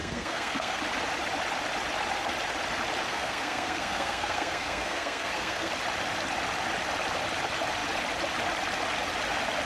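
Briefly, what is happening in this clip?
Small shallow creek running steadily over rocks and a little waterfall, an even rush of flowing water.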